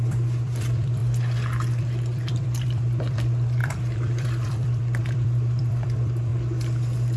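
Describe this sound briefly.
Plastic spatula stirring thick, chunky vegetable-and-beef soup in a ceramic slow-cooker crock: wet squishing and light scraping with scattered small clicks, over a steady low hum.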